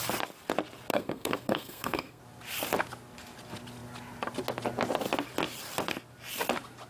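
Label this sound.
hockey stick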